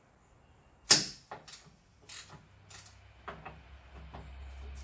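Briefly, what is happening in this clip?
Scattered clicks and knocks of hand work on a car's open front end and hood.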